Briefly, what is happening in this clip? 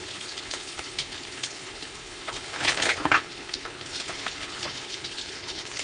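Noodles, meat and batter sizzling steadily on an electric hot plate, with a few brief louder bursts of sizzle and rustle as ingredients are added and moved about.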